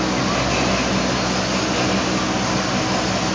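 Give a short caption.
Heecon transporter, a greenhouse substrate-removal machine, running steadily as it pulls out rockwool slabs and throws them into a container. The sound is a loud, continuous machine noise with a constant hum.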